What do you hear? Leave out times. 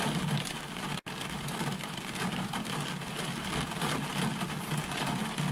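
Steady rain falling, an even hiss full of small pattering drops.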